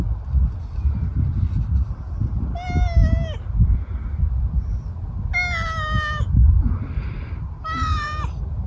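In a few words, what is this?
cat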